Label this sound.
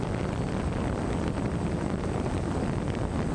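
drone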